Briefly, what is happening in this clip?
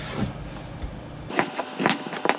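Knife slicing through a peeled Korean radish and knocking on a wooden cutting board.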